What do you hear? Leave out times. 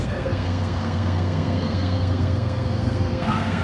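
Outdoor crowd ambience: scattered voices of passers-by over a steady low mechanical hum.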